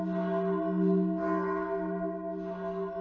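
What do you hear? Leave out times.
A large church bell tolling in a steady, even rhythm, each stroke ringing on into the next.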